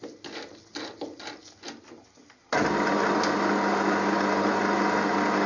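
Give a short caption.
Metal lathe running and cutting metal.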